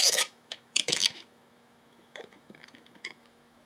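Thin protective plastic wrap crinkling as it is pulled off a laptop: two short rustling bursts in the first second and a half, then faint scattered crackles.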